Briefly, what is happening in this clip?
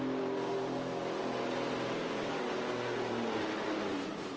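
Supersports-class pulling tractor's engine running flat out under load as it drags the weight-transfer sled.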